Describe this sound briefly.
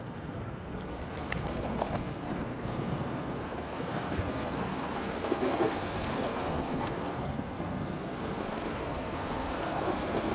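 Small sea waves washing against a concrete sea wall, rising and falling in slow surges.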